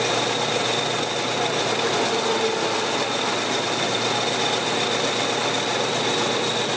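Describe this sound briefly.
Tractor-driven fodder chopper running flat out on green maize: a steady high whine from the cutter head over the tractor engine's drone.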